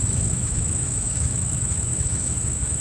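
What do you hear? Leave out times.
A steady, high-pitched trilling of insects that never lets up.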